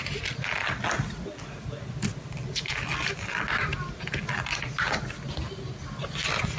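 Pages of a large illustrated book being turned by hand: quiet paper rustling and swishing in a string of short bursts.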